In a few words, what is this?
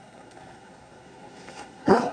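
dog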